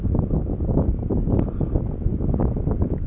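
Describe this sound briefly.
Wind buffeting the camera microphone.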